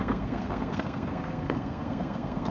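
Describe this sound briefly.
Steady low hum of a stationary loco-hauled passenger train at the platform.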